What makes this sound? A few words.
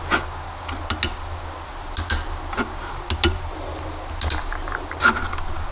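computer mouse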